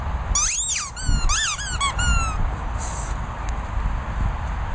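A dog's squeaky toy squeaked about six times in quick succession as a Cairn Terrier chews it, starting about half a second in. The first squeak is the longest and the rest are short.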